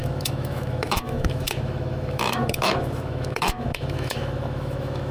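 An engine idling steadily under a string of sharp metal clanks, knocks and scrapes.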